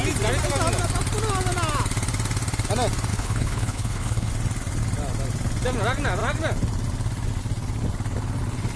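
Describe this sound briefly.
Motorcycle engine running steadily while riding, heard from on the bike itself along with low wind and road rumble.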